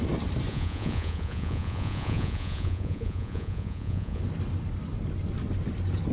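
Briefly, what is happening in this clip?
Wind buffeting the microphone on a small boat at sea, over a steady low hum from the boat's idling engine and waves against the hull.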